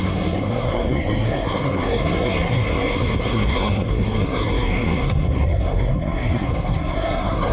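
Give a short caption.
F-15E Strike Eagle's twin turbofan jet engines running at taxi power: a steady jet rumble under a high whine.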